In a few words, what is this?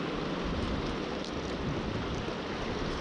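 waves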